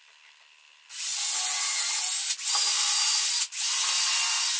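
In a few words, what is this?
cordless drill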